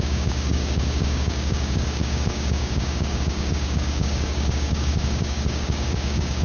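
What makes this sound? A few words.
electrical hum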